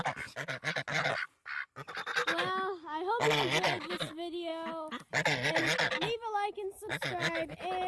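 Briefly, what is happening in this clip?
Domestic white geese honking at close range in a run of harsh calls.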